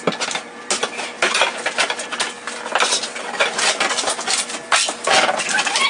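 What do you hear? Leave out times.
A flat metal pry bar scraping and levering a wallboard panel off the wall, with dense, irregular clatter, scraping and cracking as the board tears away. A faint steady hum runs underneath.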